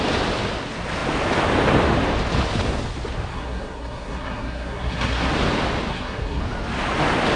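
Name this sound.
ocean waves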